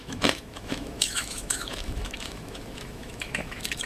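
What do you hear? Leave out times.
Freezer frost being bitten and chewed: a run of sharp, crisp crunches with grainy crunching in between.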